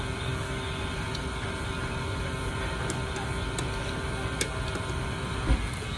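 Steady hum and hiss of food-court background noise, with a few faint clicks as a spoon and fork work a plate, and one short low thump about five and a half seconds in.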